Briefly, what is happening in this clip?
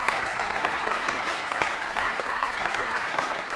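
Crowd applauding.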